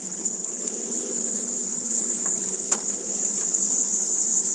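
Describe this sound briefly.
Toyota MR2 Spyder's mid-mounted 1.8-litre four-cylinder engine running at low speed as the car rolls slowly, heard from inside the cabin, its pitch drifting with the throttle.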